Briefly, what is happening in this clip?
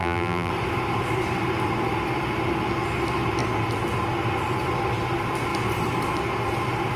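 Steady mechanical hum of room background.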